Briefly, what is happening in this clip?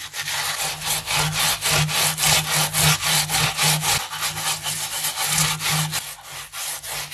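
Metal scouring pad scrubbing a rusty steel axe head in a foamy liquid bath, in rapid back-and-forth strokes that pause briefly now and then, working off the loosened rust.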